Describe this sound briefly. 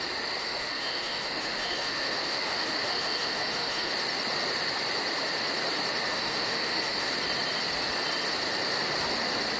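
Steady evening chorus of crickets and other insects: a dense, continuous high trilling with a fast-pulsing very high note above it. Now and then there is a soft low thump.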